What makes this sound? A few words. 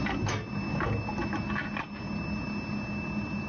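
garbage truck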